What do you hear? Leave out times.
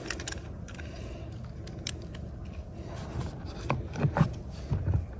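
Hand screwdriver turning a screw into a truck's plastic door panel.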